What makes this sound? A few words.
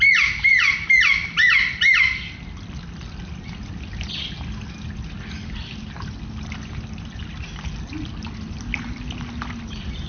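bird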